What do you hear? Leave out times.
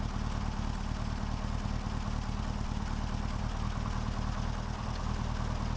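Engine idling steadily and evenly; it doesn't run real great but runs good enough, with some blockage suspected in its carburetor's main and idle jets.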